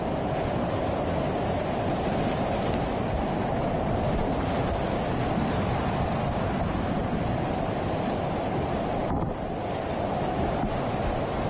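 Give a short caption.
Whitewater of a steep boulder-garden creek at about 1280 cfs rushing loudly and steadily, with water and wind buffeting the microphone.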